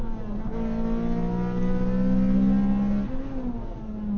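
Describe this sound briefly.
Rally car's engine heard from inside the cabin, running hard at full throttle along the stage: its pitch climbs and drops back at each gear change, several times over.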